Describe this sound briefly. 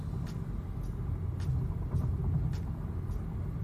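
Steady low rumble of an Infiniti car heard from inside the cabin while it runs on the road.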